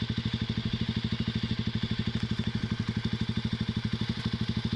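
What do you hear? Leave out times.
A Jawa Perak's single-cylinder engine running through an aftermarket 'Cruiser' dual-silencer exhaust, idling steadily.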